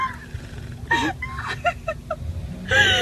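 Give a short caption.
A young woman, just out of wisdom-teeth surgery, laughing through tears.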